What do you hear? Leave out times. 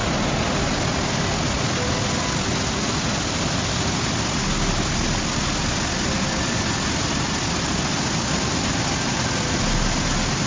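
Fast, silt-laden glacial meltwater creek rushing and churning over boulders close by: a loud, steady wash of water noise.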